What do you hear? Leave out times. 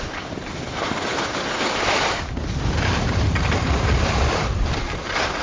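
Wind rushing over the microphone of a camera worn by a skier moving downhill, mixed with the scrape of skis on packed, groomed snow.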